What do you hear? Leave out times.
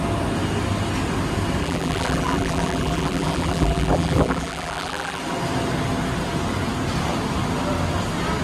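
Steady, low rumbling background noise of a busy food centre.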